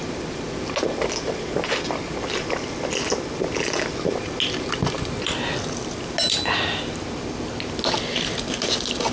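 Close-miked mouth sounds around a drink: sips, swallows and irregular wet clicks and smacks of the lips and mouth, starting about half a second in, with one louder sharp click about two-thirds of the way through.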